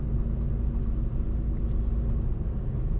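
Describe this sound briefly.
Pickup truck driving on a wet dirt road, heard from inside the cab: a steady low rumble of engine and tyres, with a few faint ticks.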